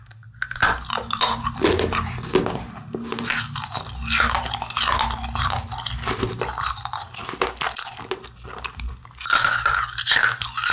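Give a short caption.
Close-miked bites and chewing of a chewy stick candy.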